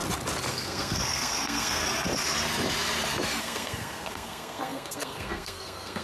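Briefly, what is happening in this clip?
Mercedes-Benz Econic bin lorry at work: its engine runs under a steady high whine.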